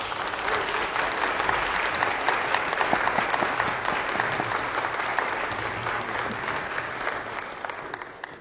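Audience applauding, the clapping rising quickly at the start and fading away over the last two seconds.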